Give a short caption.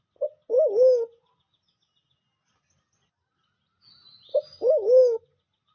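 Sulawesi black pigeon (white-faced cuckoo-dove, Turacoena manadensis) calling.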